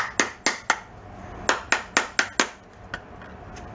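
Screwdriver handle rapping on an amber plastic turn-signal lamp housing to crack it apart: four sharp taps, a short pause, then five more.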